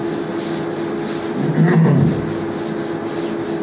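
Cloth wiping a chalkboard: faint rhythmic rubbing strokes over a steady room hum, dying away after the first second and a half. A short, louder sound about two seconds in stands out above the rest.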